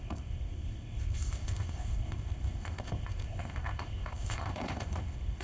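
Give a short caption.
Scattered clicks and knocks of hard plastic and metal parts being handled as a coil-spring shock absorber is fitted to the plastic chassis of a kids' electric ride-on car.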